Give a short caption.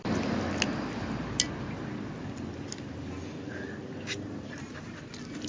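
Eating crispy fried noodles: chewing and crunching, with sharp clicks of a metal spoon and chopsticks against a metal wok.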